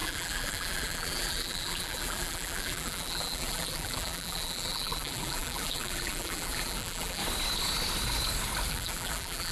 成福道路, Fuxing Dist., Taoyuan City - Cicada cry
Cicada cry, Traffic sound
Taoyuan City, Taiwan, 10 August 2017